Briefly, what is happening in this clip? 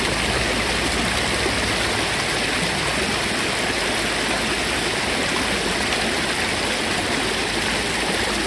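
Small waterfall cascading over mossy rocks: a steady, loud rush and splash of water.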